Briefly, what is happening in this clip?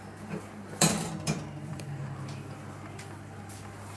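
A wire oven rack, carrying a cake in its tin, scraping and clattering as it is lifted out of the oven and set down on the stovetop.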